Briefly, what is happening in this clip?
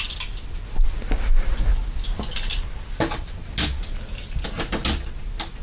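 Die-cast toy cars clicking and clinking as they are handled and set into the plastic starting gate of a Hot Wheels track: a scatter of light, separate clicks.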